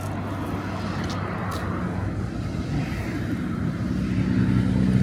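A motor vehicle's engine running close by, a steady low hum that grows louder over the last couple of seconds.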